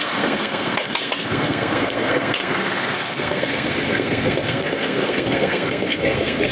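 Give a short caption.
Sliced onions sizzling in a hot wok over a gas flame while a steel ladle stirs them, scraping against the wok.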